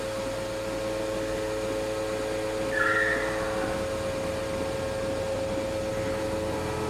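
Milking parlour machinery running during milking, a steady hum with several held tones. A brief high squeak about two and a half seconds in.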